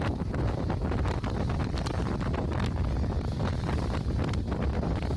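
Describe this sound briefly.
Loud, steady wind buffeting the microphone, with rough sea surf washing and breaking against a sea wall under it.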